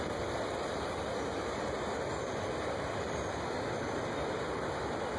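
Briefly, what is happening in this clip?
Floodwater rushing steadily over a flooded road and through woodland, a constant sound of fast-flowing water.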